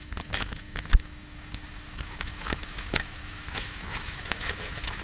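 Footsteps crunching in snow as a handheld camcorder is carried, a loud run of irregular crunches about two to three a second.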